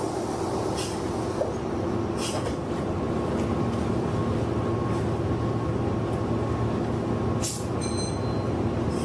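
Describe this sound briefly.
Meitetsu 6800 series electric train running, heard from on board: a steady hum and rumble of motors and wheels on rail.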